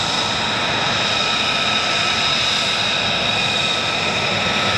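F-35B Lightning II's Pratt & Whitney F135 turbofan running at low taxi power as the jet rolls past. It makes a steady rush with an even, high whine on top.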